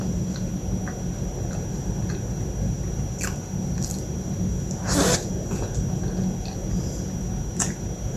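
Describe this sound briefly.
Close-up eating sounds: chewing a flaky, cream-filled milk pie pastry.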